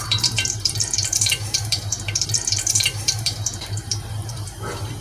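Fenugreek seeds sizzling in hot oil in a pan, a dense irregular crackle of small pops, with a low steady hum underneath.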